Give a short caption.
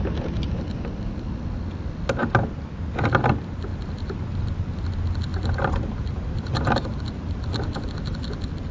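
Metal hand tools clicking and clinking against a model airplane's engine as its fittings are tightened by hand, in irregular clusters of sharp knocks.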